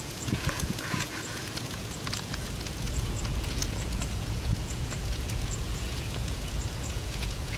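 Charcoal embers crackling with scattered small pops under a low rumble of wind on the microphone. A single sharp knock comes about four and a half seconds in.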